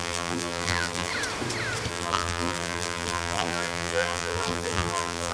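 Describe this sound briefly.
Rapid, even ticking of a rotating pitch sprinkler, with short chirps and faint distant voices over it.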